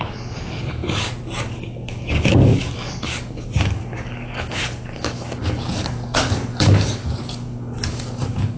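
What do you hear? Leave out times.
Plastic clips of a Honda HRX217 grass bag being snapped back onto the bag's metal frame, with fabric rustling and hand handling between them. A few sharp clicks.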